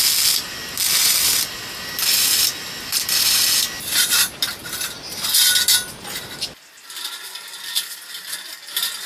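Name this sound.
welding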